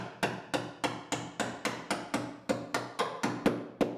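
Steel hammer tapping 3/16-inch bolts down through a wooden canoe gunwale: a steady run of light, quick blows, about four a second, each with a short metallic ring.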